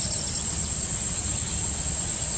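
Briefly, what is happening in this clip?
Steady high-pitched drone of insects over a low background rumble, with faint scattered bird chirps.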